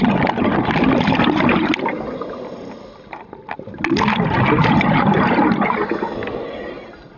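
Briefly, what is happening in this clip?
Scuba diver breathing through a regulator underwater.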